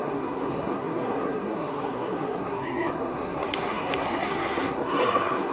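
Steady outdoor rumble of a distant NSB Class 73b electric multiple unit approaching along the line, with a sharp click about three and a half seconds in and a brief chirp just before it.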